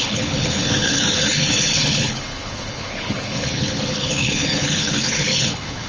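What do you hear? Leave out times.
Steel knife blade (a VG10 Damascus nakiri) stroked along a whetstone.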